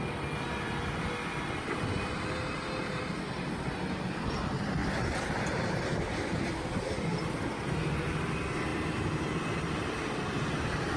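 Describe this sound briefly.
Kubota tractor's diesel engine running under load as it pushes soil with its front blade.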